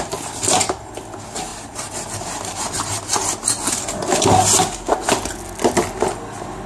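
Cardboard and paper packaging rubbing and scraping as a charger box is unboxed: a paper sleeve slid off a cardboard box and a folding knife cutting at the box's edge. Irregular scrapes and knocks, loudest just after the start and again around four and a half seconds in.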